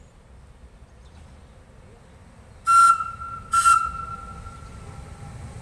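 Two short, loud blasts of a vintage electric railcar's warning horn, a little under a second apart, its note lingering faintly after the second. A low rumble from the approaching train grows toward the end.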